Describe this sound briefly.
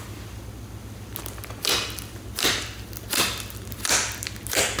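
Pink glossy slime mixed with floam beads being stretched, folded and pressed by hand, giving sticky crackling and sharp pops.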